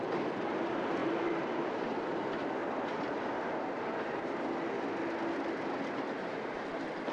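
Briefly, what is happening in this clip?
Class 50 diesel locomotive's English Electric 16-cylinder engine running steadily as the locomotive moves slowly through the station.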